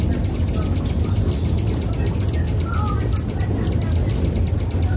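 A crowd of hummingbirds at feeders: a dense, rapid patter of high-pitched chips and chatter, over a steady low hum.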